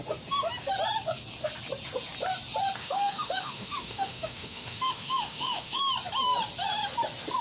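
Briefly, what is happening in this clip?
German Shepherd–Labrador mix puppies whining and whimpering: strings of short, high, falling whines in three runs with brief pauses between.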